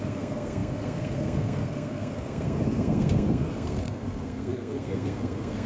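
Steady street-market ambience: background noise with the voices of people nearby, one voice coming up louder about three seconds in.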